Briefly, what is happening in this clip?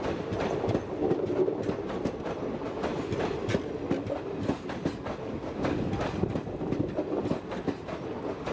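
Passenger coaches of a departing express train rolling past close by, their wheels clattering steadily over the rail joints.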